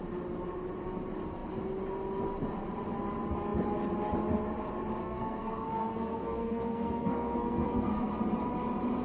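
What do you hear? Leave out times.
Iyotetsu streetcar heard from inside the car as it runs along street track: a steady running noise with a whine from the drive that rises slowly in pitch as the tram picks up speed.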